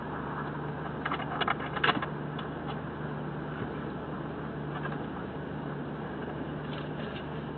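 Car engine idling steadily, heard from inside the cabin as a constant low hum, with a few light clicks about one to one and a half seconds in.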